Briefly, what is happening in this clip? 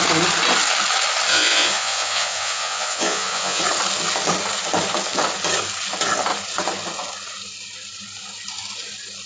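Tempering seeds crackling in hot oil in an aluminium kadai, with scattered sharp pops.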